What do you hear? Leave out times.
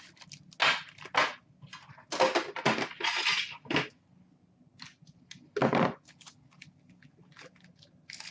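Foil hockey card packs and box packaging crinkling in irregular bursts as the packs are handled and stacked on a glass counter.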